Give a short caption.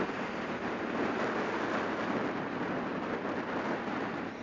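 Supermoto motorcycle riding on the road.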